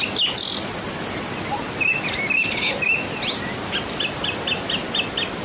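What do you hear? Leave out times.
Birds chirping and singing.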